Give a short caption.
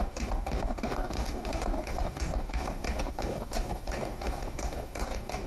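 Hand tool working the fasteners out of a gaming chair backrest's metal T bar.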